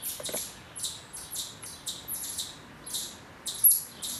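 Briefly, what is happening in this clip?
A small animal chirping steadily.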